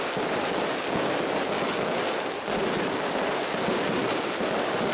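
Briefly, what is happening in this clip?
Fireworks going off in a dense, continuous crackle of rapid bangs, with a few short lulls.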